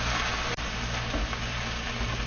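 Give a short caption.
Fresh spinach and cream cheese sizzling in a frying pan while being stirred with a silicone spatula: a steady frying hiss with a few sharp clicks and knocks.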